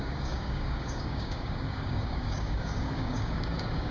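Steady city street traffic noise: a continuous low rumble under an even hiss, with no single event standing out.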